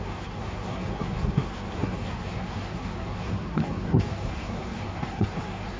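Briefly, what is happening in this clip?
Marker pen writing on a whiteboard: faint scratchy strokes and soft taps.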